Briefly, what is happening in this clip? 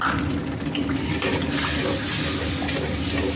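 A metal spatula stirring and scraping a watery spice paste in a steel karahi, which sizzles and bubbles over the gas flame.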